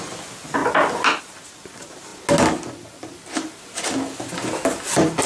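Empty 5-litre plastic water bottle being handled and laid down on a wooden table: a string of separate knocks and plastic clatter, the loudest about two seconds in.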